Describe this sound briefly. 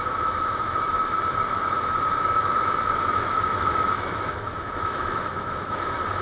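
Steady wind rush on an action camera's microphone over a Yamaha FZ-S V2.0's 149 cc single-cylinder engine cruising at road speed, with a steady high whine on top.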